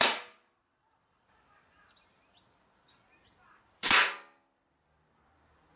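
Two sharp, short cracks about four seconds apart from an 80 lb Hori-Zone Redback pistol crossbow shooting bolts at a thin metal tray.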